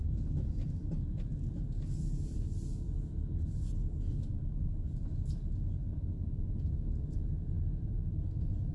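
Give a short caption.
Steady low rumble of engine and road noise inside a moving van's cabin.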